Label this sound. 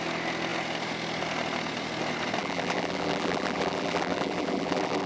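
scooter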